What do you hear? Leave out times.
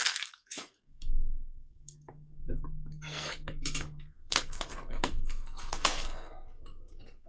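Foil-wrapped trading card packs crinkling and rustling as they are taken out of an opened cardboard hobby box and stacked.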